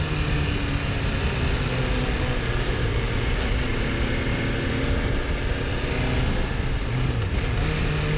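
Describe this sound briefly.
BMW S1000RR's inline-four engine running on track under the rider, with wind rushing over the microphone.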